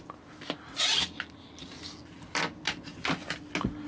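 Hands handling the plastic parts and frame of a toy cap gun on a table: scattered clicks and light knocks of plastic, with a brief rubbing scrape about half a second in.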